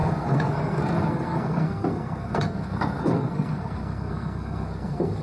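Small farm tractor engine running steadily while towing a metal trailer, with a few sharp knocks and rattles from the trailer in the second half.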